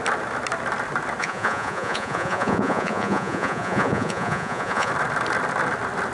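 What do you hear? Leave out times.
Heavy rain falling on a wet surface and on the action camera's housing. A steady patter is dotted with close drops that hit as sharp ticks.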